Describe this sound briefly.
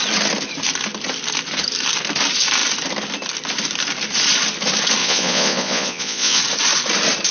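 Hundreds of small plastic bio balls (filter media) pouring from a plastic crate into a plastic sump filter box: a dense, continuous rattling clatter.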